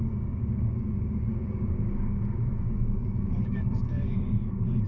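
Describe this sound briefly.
Steady engine and road drone heard inside the cabin of a modified Skoda Octavia vRS Mk1 with a hybrid turbo, cruising at an even pace with no hard acceleration.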